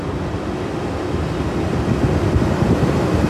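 Pair of class 90 electric locomotives hauling a freight train up to and past the platform: a steady rumble of wheels and motors that grows louder as they draw near.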